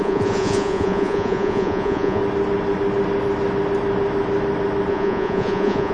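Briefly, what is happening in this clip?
Onboard sound of a KiHa 25 diesel railcar: a steady engine and running drone holding a constant pitch, with a few faint clicks.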